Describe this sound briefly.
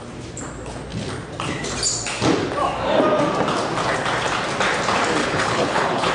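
Table tennis rally.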